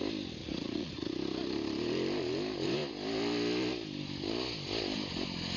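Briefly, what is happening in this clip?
TM 300 EN Fi enduro motorcycle engine running under load on a trail, its pitch rising and falling with the throttle the whole time, with frequent knocks and clatter from the bike over rough ground.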